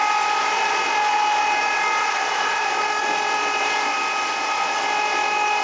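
Electric locomotive shrieking constantly, heard from inside the cab: one steady, high-pitched pitched tone over the rushing noise of the train running at speed as it accelerates.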